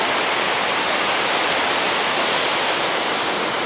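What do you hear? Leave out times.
Ocean surf breaking along a sandy beach, heard as a steady, even rush with no single wave standing out.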